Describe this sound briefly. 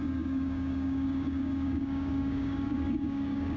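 BMW S1000RR's inline-four engine running at steady revs, heard from on board, over a steady rush of wind and road noise.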